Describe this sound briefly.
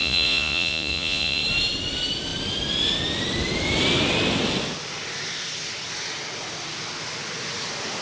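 AV-8B Harrier II's Rolls-Royce Pegasus turbofan running with a steady high whine over a jet rush.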